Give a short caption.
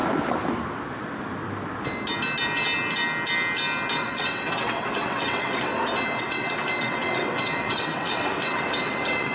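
Railroad grade-crossing warning bell ringing in a fast, even rhythm as the crossing gates come down.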